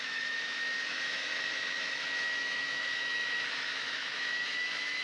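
Fire engine's motor and fire pump running with the pump engaged. A high whine rises slowly as the pump pressure is brought back up.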